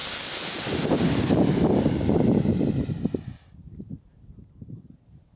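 Small solid-propellant rocket motor firing on a static test stand: a steady rushing roar that tails off and stops about three to three and a half seconds in as the propellant burns out, leaving only faint crackles.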